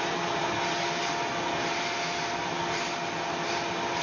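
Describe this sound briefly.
Shop vacuum running steadily with a constant motor whine, its hose nozzle worked over a router's open switch housing to clear fine dust from the power switch. Short hissing rattles come and go as the nozzle moves.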